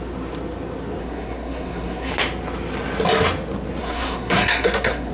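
A few short, sharp knocks and clatters of hard objects: one click about two and a half seconds in, then two quick clusters of knocks toward the end.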